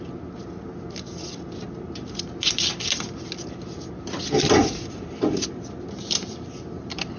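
Paper picture cards being handled on a tabletop: a few short rustles and taps, the loudest about halfway through.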